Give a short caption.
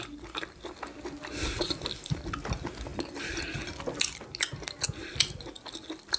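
Close-miked chewing and wet mouth sounds of someone eating amala with ewedu and gbegiri soup: irregular lip smacks and sharp sticky clicks.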